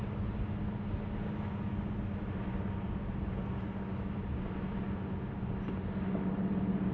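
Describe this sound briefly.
Steady motor hum over a wash of water and wind noise.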